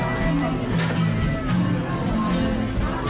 Fidel-Kreuzer-Straße, Bad Wörishofen, Deutschland - Bio StreetFood Markt
A walk around the Bio StreetFood Market/ 10 Years anniversary, Bio Oase
Bayern, Deutschland, 21 May 2022, 12:00